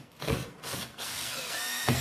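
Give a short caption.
Cordless drill/driver driving screws through a metal urinal hanger bracket into a tiled wall.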